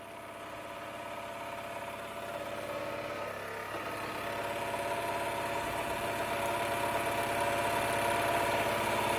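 Mamod ME3 marine model steam engine's single oscillating cylinder running fast on steam, steadily growing louder. It is priming: water is spitting out of the exhaust with the steam, which the owner puts down to too much pressure.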